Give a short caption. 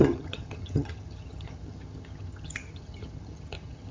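Small mouth and hand sounds at a dinner table.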